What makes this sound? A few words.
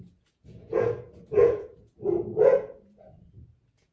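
dog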